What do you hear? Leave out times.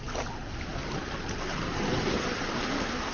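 Small waves breaking and washing up on a sandy beach: a steady surf wash.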